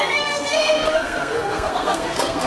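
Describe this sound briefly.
Spectators chatting: many voices talking over one another, with no single voice standing out.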